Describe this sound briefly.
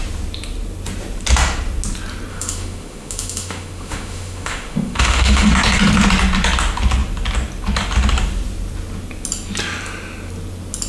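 Typing on a computer keyboard: irregular clicking keystrokes.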